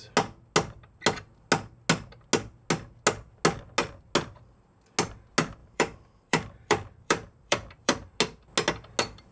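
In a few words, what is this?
hammer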